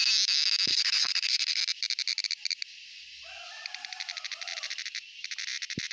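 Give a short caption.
Male cicada singing.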